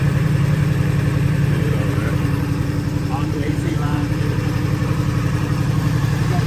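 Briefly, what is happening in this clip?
1986 Oldsmobile Cutlass 442's 307 V8 idling steadily, heard close at the open engine bay. It is running smoothly, purring, after about three weeks of sitting.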